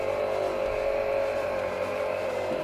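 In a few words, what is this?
hand blender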